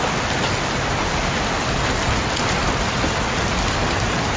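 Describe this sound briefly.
Steady rain, an even hiss with no let-up, with a few faint ticks here and there.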